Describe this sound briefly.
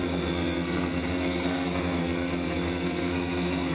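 Drone's electric motors and propellers whining steadily in flight, heard through the onboard camera.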